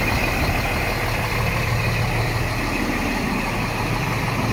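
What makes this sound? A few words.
truck engine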